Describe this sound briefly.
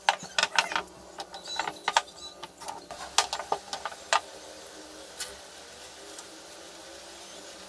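Wooden rolling pin working dough on a board.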